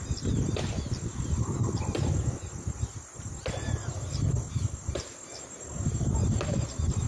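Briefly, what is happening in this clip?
Wind gusting on the microphone in swells of low rumble, over a steady high insect buzz, with scattered sharp clicks and short chirps.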